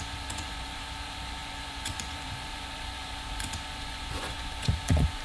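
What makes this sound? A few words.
computer mouse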